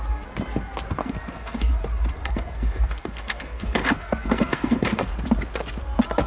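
A pack donkey's hooves clip-clopping on a cobbled stone path, an irregular run of sharp clicks that grows louder and denser in the second half.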